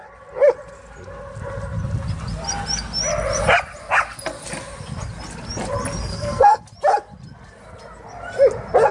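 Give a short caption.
Many shelter dogs barking, yipping and whining at once.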